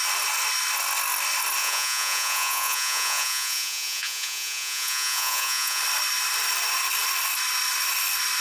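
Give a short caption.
Wood lathe running with a steady high whine while a gouge cuts the spinning foot blank in several short scraping passes.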